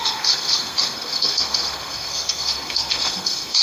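A spoon scraping and clicking against a plastic bowl while stirring a gritty sugar-and-oil scrub paste: an uneven run of soft ticks and scrapes, with one sharper knock near the end.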